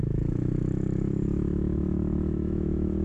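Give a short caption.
A 125cc dirt bike's engine running as it is ridden, the revs rising and falling with the throttle.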